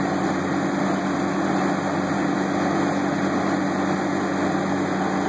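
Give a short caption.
Towable stump grinder's engine running steadily under load as its cutting wheel grinds into a stump.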